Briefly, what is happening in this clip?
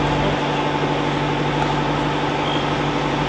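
Tour boat's engine running steadily with a low hum, under a steady rushing noise, with faint voices.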